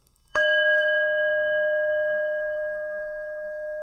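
Small brass singing bowl resting on an open palm, struck once with a striker about half a second in, then ringing on in a steady, slowly fading tone made of several pitches at once.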